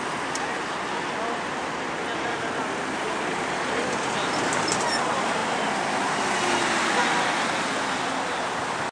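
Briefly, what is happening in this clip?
Steady road traffic on a busy city street: an even wash of car and scooter engines and tyres passing.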